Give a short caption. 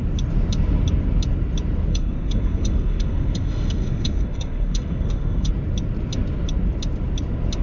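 Strong wind buffeting a stopped car, heard from inside the cabin as a steady low rumble.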